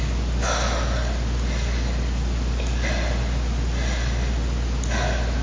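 A woman breathing hard after intense exercise: two heavy exhales, about half a second in and near the end, over a steady low hum.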